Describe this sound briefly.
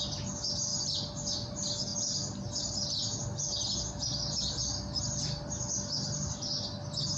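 Mushrooms and mixed vegetables sizzling in hot oil in a stainless steel frying pan: a steady, dense crackle of tiny spits and pops.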